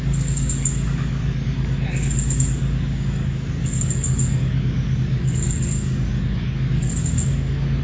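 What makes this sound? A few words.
fan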